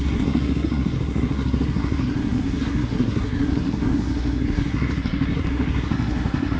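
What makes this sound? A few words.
motorcycle engine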